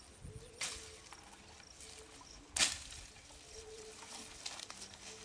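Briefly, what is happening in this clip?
A hand hoe chopping into grass and earth.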